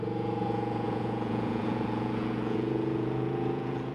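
Lamborghini Huracán Performante's V10 running at low, fairly steady revs as the car drives past and pulls away.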